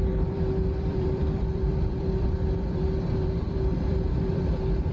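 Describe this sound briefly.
Cabin noise of an Airbus A321 taxiing: a steady deep rumble from the engines and airframe.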